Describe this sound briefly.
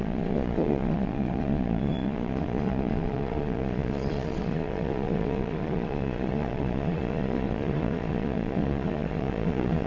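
Interior running noise of a JR 373 series electric train's motor car at speed: a steady rumble of wheels on rail, with a faint whine that creeps slightly up in pitch.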